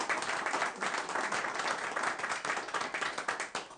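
A small audience applauding, the clapping thinning out and dying away near the end.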